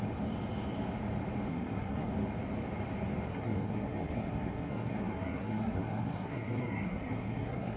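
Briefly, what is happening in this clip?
Interior running noise of an E5-series Shinkansen car: a steady, even rumble and rush. A faint high tone runs through it.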